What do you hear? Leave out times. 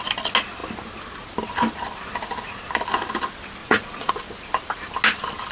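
Plastic stirrer scraping and clinking around the inside of a plastic cup while gypsum plaster is mixed with water. The stirring comes in several stretches, with a few sharp knocks against the cup.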